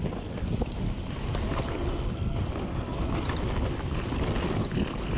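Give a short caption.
Mountain bike descending a trail: wind buffets the helmet or chest-mounted action-camera microphone in a steady loud rumble, with tyre roar and frequent small clicks and rattles from the bike over the terrain.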